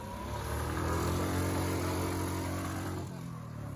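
Motorcycle engine revved hard and held high while the rear wheel spins in loose dirt in a burnout. The revs build over the first second and drop back a little past three seconds in.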